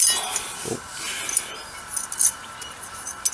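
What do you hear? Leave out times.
Scotch pad scrubbing old brake dust and copper grease off metal brake caliper parts in quick, short strokes, with a few sharp clicks between them.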